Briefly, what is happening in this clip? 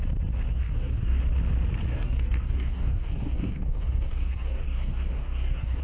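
Wind buffeting the microphone on a boat at sea: a steady low rumble.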